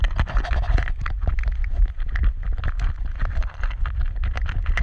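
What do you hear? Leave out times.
The view from a camera strapped to a small dog's back as it trots: the metal leash clip and harness rings rattle and click irregularly with its strides, over a steady low rumble of wind and handling noise on the microphone.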